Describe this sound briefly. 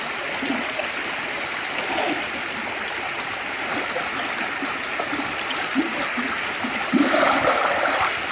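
Crooked River flowing steadily over rocks: a soft, even rush of running water.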